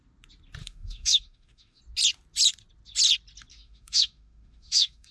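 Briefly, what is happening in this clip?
Eurasian tree sparrows chirping.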